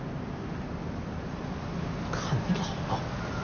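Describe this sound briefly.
Inside a city bus: a steady low engine drone.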